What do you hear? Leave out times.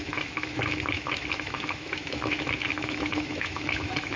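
Pot of meat stock in a thick palm-oil broth bubbling at a boil, a dense steady patter of small pops, with a steady low hum under it.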